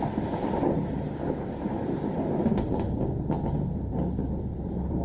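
A thunderclap breaks in suddenly just after the start and rolls on as a loud, deep rumble, with a few sharp crackles about two and a half to four seconds in.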